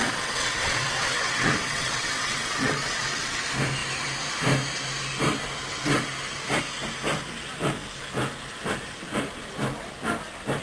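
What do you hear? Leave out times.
Furness Railway No 20 steam locomotive starting away with its train.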